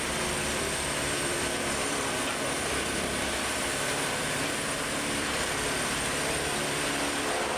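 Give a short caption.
Morbark tub grinder running under load, its diesel engine and hammermill grinding logs and brush in a steady, dense mechanical din. A thin, steady high whine runs through it.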